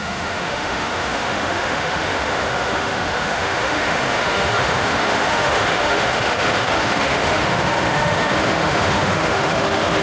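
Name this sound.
SUV engine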